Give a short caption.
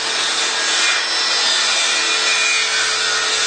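Corded circular saw cutting a long straight line through a sheet of OSB, its motor whine steady under load.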